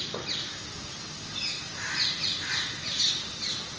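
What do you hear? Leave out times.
Birds chirping and calling, many short high chirps coming one after another, over a low steady background hum.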